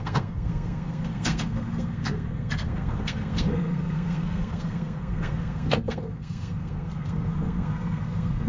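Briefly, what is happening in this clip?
Outboard motor running steadily at low speed.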